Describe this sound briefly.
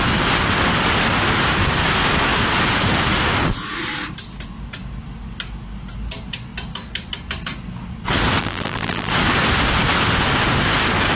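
Fiber laser tube cutter's assist gas jetting from the cutting head onto a steel tube, a loud steady hiss.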